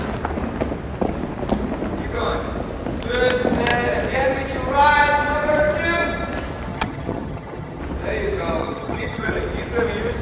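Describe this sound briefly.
Several children dribbling soccer balls on a wooden gym floor, with quick ball touches and a few sharp knocks.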